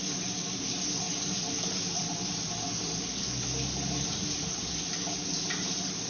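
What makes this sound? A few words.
water tap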